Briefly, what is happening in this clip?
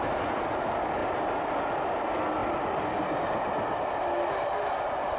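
LMS Black Five 45212, a 4-6-0 steam locomotive, passing with its train of coaches.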